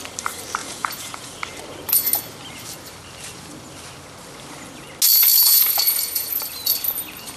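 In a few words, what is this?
disc golf basket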